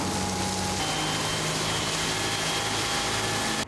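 Fire trucks running their pumps: a steady engine hum under the loud hiss of water jets spraying. The hum shifts slightly in pitch about a second in, and the sound cuts off abruptly just before the end.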